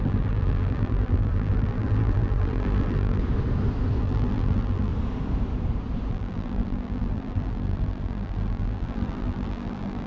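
Wind rushing over the camera microphone of a rider moving on an electric unicycle: a steady low rumble with a hiss on top, easing slightly in the second half.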